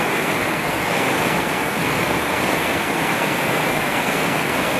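Waterfall and churning whitewater rapids rushing steadily.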